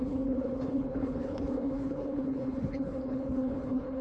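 An engine running steadily at a constant pitch, a continuous drone, with a couple of faint clicks.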